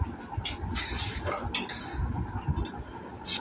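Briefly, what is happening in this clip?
Close-up eating sounds of chow mein noodles.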